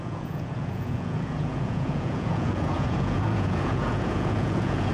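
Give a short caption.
Street traffic noise from cars and motorbikes passing on the road.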